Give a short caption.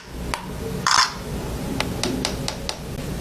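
Unboxing a Canon Ivy Cliq 2 instant camera printer: cardboard and paper packaging rustling, crinkling and tearing, with many light clicks and taps as parts are handled.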